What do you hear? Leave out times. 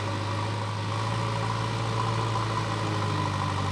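Backhoe loader's diesel engine working, its pitch stepping up and down as it is revved.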